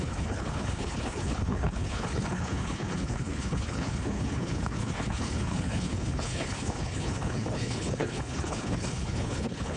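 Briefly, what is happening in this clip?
Pakistan Railways passenger train running along the track: a loud, steady rumble of the wheels and carriages.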